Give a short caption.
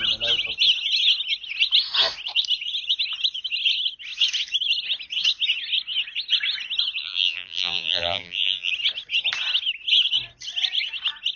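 A group of baby chicks peeping nonstop, a dense chorus of rapid high peeps. A few lower murmuring sounds come through now and then, and there are a couple of brief sharp clicks.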